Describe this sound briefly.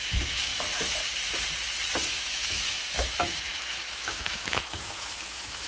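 Shrimp fried rice sizzling in a skillet as it is stirred and turned with a spatula, a steady hiss broken by scattered scrapes and taps of the spatula against the pan.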